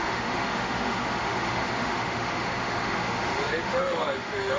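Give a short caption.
Boat motor running steadily while the boat is under way, with constant wind and water noise.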